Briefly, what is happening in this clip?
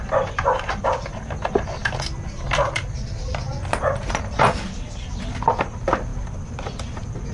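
Irregular clicks, taps and clinks of a hand tool on bolts and of a plastic-and-metal crankcase top cover being handled as it is unbolted and lifted off a Mio Sporty scooter.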